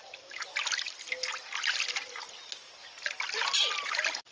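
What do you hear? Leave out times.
Bath water splashing and trickling in a steel basin as hands wash a baby monkey, in small, irregular splashes.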